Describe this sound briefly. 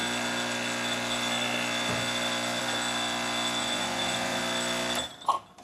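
Quick Mill Alexia EVO espresso machine's vibratory pump running steadily with a buzzing hum while pulling a shot through the E61 group, the puck ground too fine for this machine.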